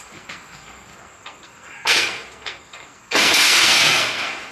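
Loaded floor jack being shoved across a steel mesh trailer deck: a short grating scrape about two seconds in, then a louder scraping rumble lasting about a second, as the heavy bandsaw base shifts and starts to roll.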